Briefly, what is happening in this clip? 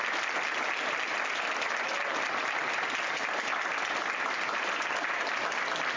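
Audience applauding steadily.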